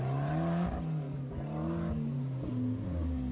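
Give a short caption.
Off-road race vehicle engine revving hard under load on a steep muddy climb. Its pitch rises and falls again and again as the throttle is worked.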